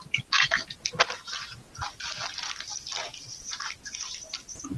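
Clear plastic bag crinkling as it is handled, with a few louder rustles in the first second or so, then faint crackling.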